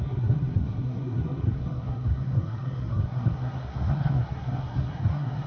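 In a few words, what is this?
rumble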